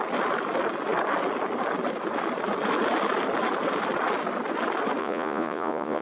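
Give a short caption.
Steady, crackling wash of small waves over a sandy shore.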